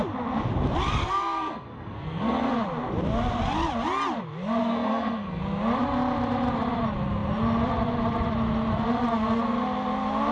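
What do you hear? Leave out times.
Onboard sound of a 250-class FPV racing quadcopter: four Lumenier 2204 2300 kV brushless motors spinning DAL 5045 three-blade props, their whine swooping up and down in pitch as the throttle changes.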